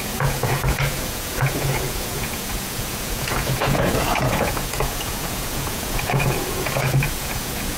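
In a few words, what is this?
recorder parts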